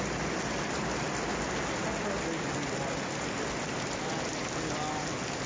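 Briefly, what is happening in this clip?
Heavy rain pouring steadily onto pavement and parked vehicles, an even hiss with no letup.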